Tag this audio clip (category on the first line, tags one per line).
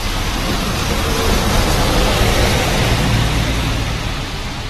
Sound effects > Vehicles
bus
transportation
vehicle